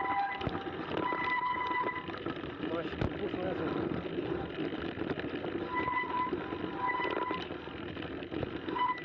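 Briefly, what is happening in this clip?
Mountain bike ridden down a snowy trail, heard from a camera mounted on the bike or rider: a steady rush of wind on the microphone with frequent knocks and rattles as the bike goes over bumps.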